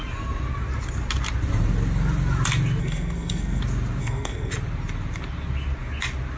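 Several sharp plastic clicks and knocks as two miniature circuit breakers are handled and turned over in the hands, the loudest a little before the middle and another about six seconds in, over a low background rumble that swells in the middle.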